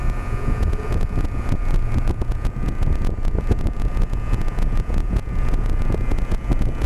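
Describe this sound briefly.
Outdoor unit of a Trane XL20i heat pump starting up in cool mode.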